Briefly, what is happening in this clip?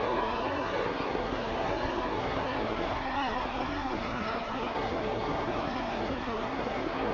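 RS-25 liquid-hydrogen/liquid-oxygen rocket engine firing at full thrust during a hot-fire test: a steady, dense rushing noise that does not change.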